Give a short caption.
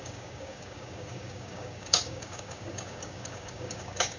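Brother PQ1500SL high-speed straight-stitch sewing machine sewing a row of long (5 mm) quilting stitches through a layered cloth pad.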